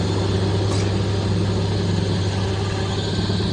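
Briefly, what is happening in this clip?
Schwing SX 42M truck-mounted concrete pump running under load while pumping concrete: a steady low engine drone.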